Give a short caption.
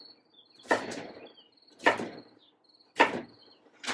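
Chef's knife cutting sweet potato slices into sticks, each stroke ending in a sharp knock on the cutting board.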